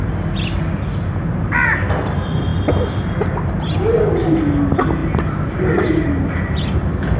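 Bird calls: a short higher call about two seconds in, then two low, drawn-out calls that fall in pitch, about four and six seconds in, with a single sharp tap between them.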